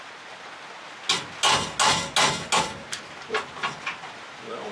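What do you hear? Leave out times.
Hammer blows on steel, driving out the roll pin that holds the threaded end on the sawmill carriage's stabilizer control rod. The blows come in quick runs of about seven sharp metal strikes.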